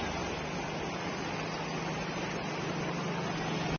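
Floodwater rushing steadily in a broad sheet across a road, with a faint low hum beneath it; it cuts off abruptly near the end.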